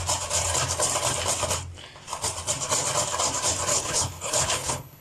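Carrot being grated on a handheld plastic grater: quick, repeated rasping strokes of the carrot across the grater's blades, with a short break about two seconds in, then more strokes that stop shortly before the end.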